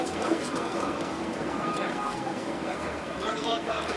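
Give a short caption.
Indistinct chatter of several people talking, with no clear words.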